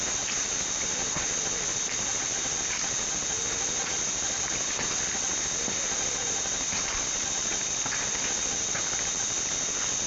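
Steady, high-pitched insect chorus of crickets in a forest, with scattered soft clicks and taps of footsteps on a rocky trail now and then.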